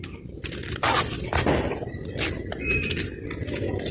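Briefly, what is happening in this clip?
Footsteps in flip-flops on concrete steps strewn with dry leaves.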